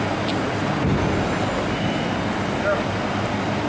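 Street background noise with vehicle sound, and a low thump about a second in.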